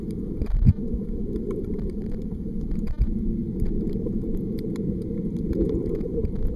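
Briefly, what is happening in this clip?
Muffled, steady low rumble of water heard through a waterproof camera's microphone while it is submerged, with a few faint clicks.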